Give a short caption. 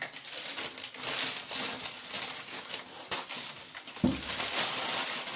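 Newspaper rustling and crinkling as wrapped items are unpacked, in stretches with short pauses, mixed with knocks of plastic and glass bottles being set down on a hard surface.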